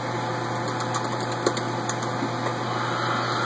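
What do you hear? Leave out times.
Phone handling noise: clusters of light clicks and taps as a phone is held and turned in the hand, over a steady low electrical hum and hiss.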